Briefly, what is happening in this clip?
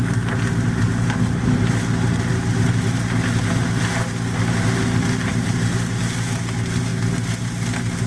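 Industrial vacuum truck running steadily: the even, low drone of its engine and vacuum pump pulling waste water and sludge out of the tank through the hose.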